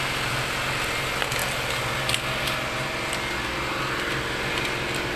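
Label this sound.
drain pump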